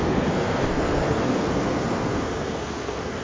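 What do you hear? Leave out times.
Thunderstorm ambience.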